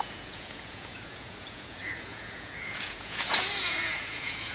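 A fishing cast with a spinning rod: a sudden swish about three and a half seconds in, then line running off the reel for under a second. Steady insect chirring runs underneath.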